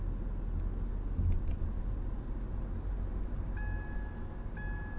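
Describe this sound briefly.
Car driving, heard from inside the cabin: a steady low rumble of engine and road noise.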